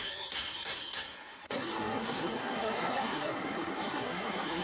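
Hammer blows on a steel cutting die punching shapes out of a stack of fabric: four sharp metallic strikes with a ringing tail, about two a second. About 1.5 s in they cut off abruptly and a steady even noise takes over.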